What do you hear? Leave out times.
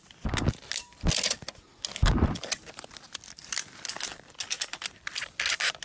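Ratchet tie-down straps being cinched around a tree trunk: irregular clicks from the ratchet and metal rattling of the strap hardware, with a few dull knocks.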